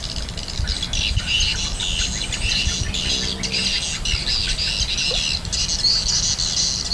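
Small birds chirping and twittering continuously in a dense chorus, over a low rumble.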